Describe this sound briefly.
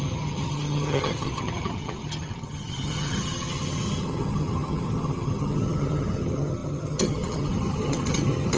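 Tracked excavator's diesel engine running steadily as it works its hydraulics to lower a Jeep slung from its bucket.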